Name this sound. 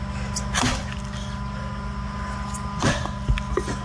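axe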